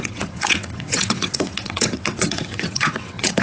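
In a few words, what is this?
slime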